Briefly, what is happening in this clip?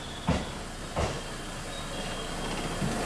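JR West electric commuter train pulling into the platform, its wheels clacking sharply over rail joints, with a steady whine that grows louder as the carriages roll past.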